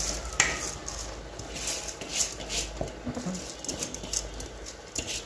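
Rice grains poured from a steel dish into a metal cooking pot, pattering down in a series of short rushes as a hand pushes the last grains off the dish.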